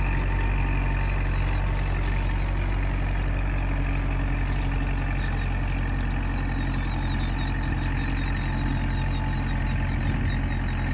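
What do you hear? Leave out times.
Kubota MU4501 tractor's four-cylinder diesel engine running steadily as it drives a rotavator tilling the soil.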